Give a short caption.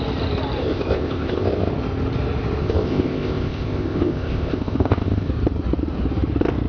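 Several motorcycle engines running close by, a steady rumble.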